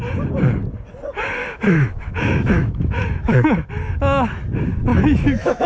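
A man's voice without words: gasps, panting and short cries that jump up and down in pitch, as from a startled player catching his breath.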